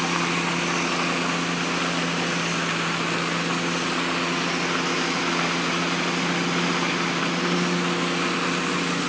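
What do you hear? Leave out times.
Mulch blower truck running steadily: a constant engine-and-blower drone with a hum, over a rush of air and bark mulch blowing out through the hose.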